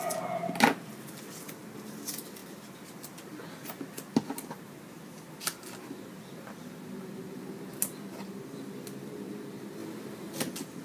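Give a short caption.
Small scissors snipping and the light clicks and taps of hands handling cut strips of adhesive paper on a cutting mat, scattered irregularly.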